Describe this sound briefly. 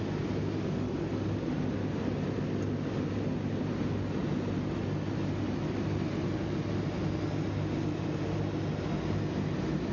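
The four Wright R-1820 Cyclone radial engines and propellers of a B-17G bomber running steadily on landing approach, heard from inside the cockpit.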